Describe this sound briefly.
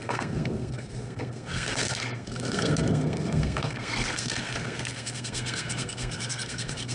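Alcohol marker nib scratching and rubbing on paper in short strokes, faint, with a few light clicks of markers being handled.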